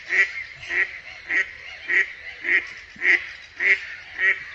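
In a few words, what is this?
waterbird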